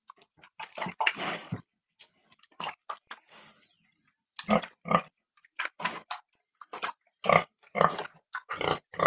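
Pig eating wet feed from a trough: a run of short, irregular slurps and chomps, louder and more frequent in the second half.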